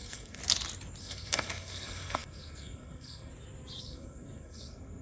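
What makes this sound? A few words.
corn leaves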